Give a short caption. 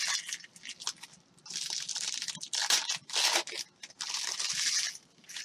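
Football trading-card packs and cards being handled.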